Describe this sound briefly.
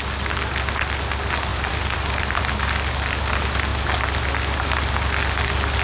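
Large building fire crackling and popping.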